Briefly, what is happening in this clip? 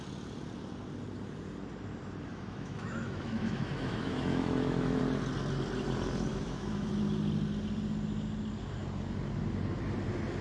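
Heavy trucks, a container truck and a tanker among them, passing close one after another: diesel engines running with tyre noise.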